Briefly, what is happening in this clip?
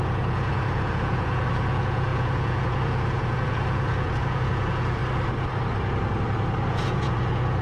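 Valmet 359D tractor's diesel engine running steadily at a constant speed, heard from inside the cab, while it pulls a seed drill across the field.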